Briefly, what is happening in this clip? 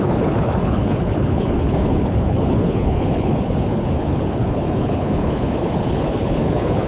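Ocean surf breaking and washing up on a beach, a steady rushing noise with wind on the microphone.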